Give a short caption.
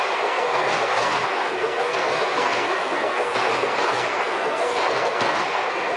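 Keio Inokashira Line 1000 series electric train passing.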